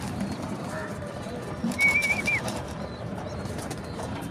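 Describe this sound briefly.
Racing pigeons cooing, low and repeated, with four short high whistles and a few brief clattering bursts among them.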